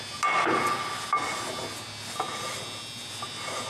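Metallic knocks on the die head of an Oster Model 784 pipe and bolt threader as a hand handles it: two sharp knocks about a second apart, each ringing on with a clear tone, then two fainter taps.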